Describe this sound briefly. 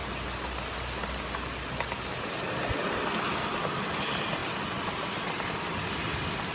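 Rain falling steadily in a thunderstorm, an even hiss throughout.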